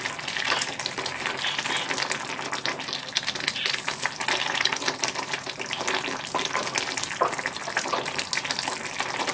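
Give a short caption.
Wooden spatula stirring and scraping through chunks of mutton in a thick curd-based gravy in a kadai, with the gravy sizzling faintly over a low flame.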